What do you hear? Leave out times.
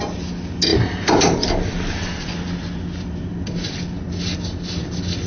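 Metal clicks and knocks from hands loosening an oil burner's cartridge oil filter housing, over a steady low hum.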